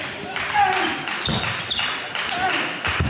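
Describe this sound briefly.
A table tennis ball clicking back and forth off bats and the table in rallies, in a large sports hall, with voices in the background.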